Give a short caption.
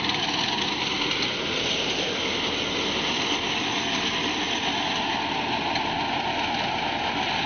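Mahindra Arjun 605 tractor's diesel engine running steadily under load as it drives a super seeder, whose rotary tiller chops paddy stubble and works the soil.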